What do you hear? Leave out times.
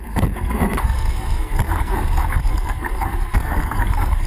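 Wind blasting a board-mounted action camera's microphone while a planing windsurf board rushes over the water, throwing spray, with frequent knocks as the board hits the chop.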